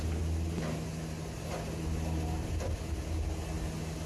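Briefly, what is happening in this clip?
A few scattered soft knocks and clinks as raw briskets are lifted from an aluminium foil pan and laid on the steel cooking grates of a Lone Star Grills offset smoker, over a low steady hum.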